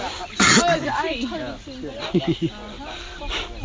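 Background voices of people talking, with a sudden loud burst of noise, like a cough, about half a second in and a fainter one near the end.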